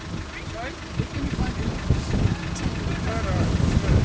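Game-drive vehicle's engine idling with a low, steady rumble, under quiet, indistinct voices.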